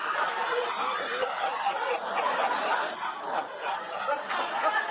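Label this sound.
audience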